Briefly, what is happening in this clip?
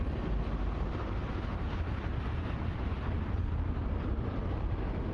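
Freight train's tank cars and boxcars rolling past, steel wheels rumbling steadily on the rails.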